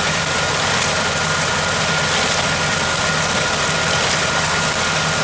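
Massey Ferguson 240 tractor's three-cylinder diesel engine running steadily as it drives a front-mounted reaper binder through wheat, with a thin steady whine above the engine noise.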